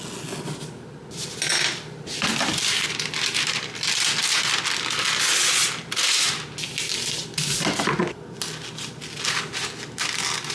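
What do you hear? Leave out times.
Parchment paper being pulled off its roll and cut with scissors.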